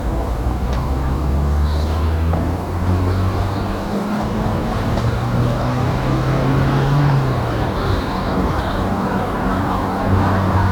remscheid, kräwinklerbrücke: parkplatz - the city, the country & me: parking
rider on a horse, cars passing by, barking dogs
the city, the country & me: november 10, 2013